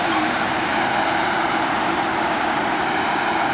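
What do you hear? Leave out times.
Claas Lexion combine harvester running close by as it harvests, a loud, dense, steady machine noise.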